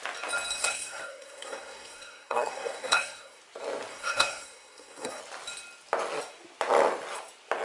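Chopped dark chocolate being scraped off a plastic chopping board into a glass bowl. Repeated scraping strokes and pieces dropping in, with the glass bowl giving a light ringing clink now and then.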